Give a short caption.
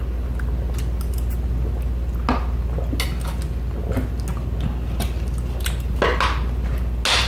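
Metal forks clicking and scraping against ceramic dinner plates, with several sharp clicks spaced irregularly, and quiet chewing in between.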